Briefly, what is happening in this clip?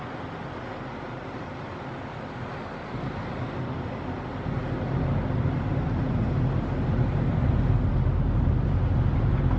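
Steady low rumble of a ferry's engines with a hiss of wind and water over it.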